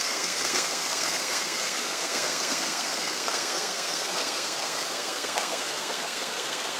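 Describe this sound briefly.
Spring-fed cascade and stream rushing and splashing over rocks.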